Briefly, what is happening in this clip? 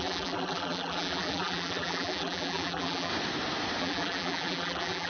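Steady rushing outdoor noise of wind and running water on the microphone. Its tone and loudness change abruptly several times as one shot cuts to the next.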